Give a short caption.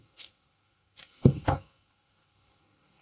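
Handling noise: a few dull knocks and sharp clicks.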